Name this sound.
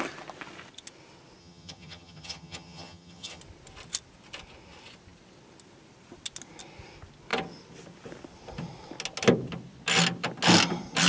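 ratchet wrench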